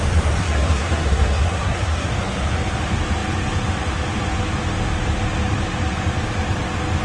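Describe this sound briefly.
Rotec R2800 seven-cylinder radial aero engine running on a test stand.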